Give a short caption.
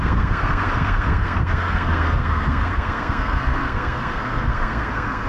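Honda Legend KB1's 3.5-litre V6 exhaust heard at the muffler while driving, mixed with wind and road noise.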